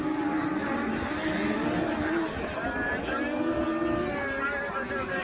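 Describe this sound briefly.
Several autograss single-seater specials racing, their engines revving hard up and down through the bends and gear changes, with a few engine notes overlapping.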